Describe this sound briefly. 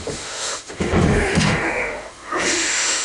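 A climber working up a steep plywood bouldering wall: irregular knocks and thuds of hands and shoes landing on the resin holds and wooden board, with hard breathing and grunts of effort.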